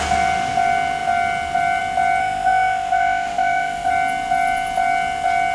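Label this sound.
crossing bell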